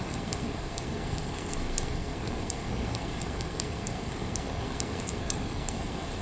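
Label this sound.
knitting needles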